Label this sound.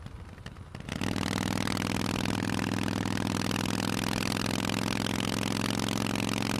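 motorcycle engine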